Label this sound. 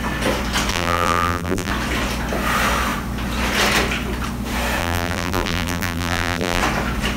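breathing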